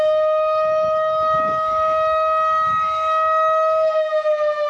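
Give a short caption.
Federal Signal 2001-DC rotating electromechanical siren sounding the attack signal.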